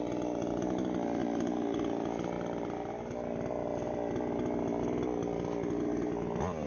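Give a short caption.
Mini Falcon two-stroke chainsaw cutting into a tree trunk.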